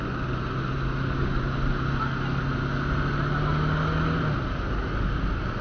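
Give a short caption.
Motorcycle engine running while riding, over a steady low rumble.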